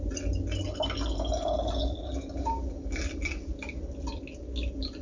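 Juice poured from a glass pitcher through a plastic funnel into a small glass jar: a faint trickle and splash of liquid, with a few light clicks.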